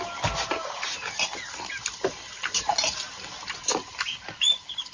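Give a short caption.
Cutlery clinking against a plate while eating, with chickens clucking nearby.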